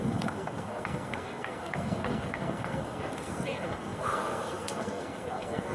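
Outdoor soccer-match ambience: faint, distant voices of players and people on the sideline across an open field, with a scatter of light ticks in the first half and a brief louder call a little over four seconds in.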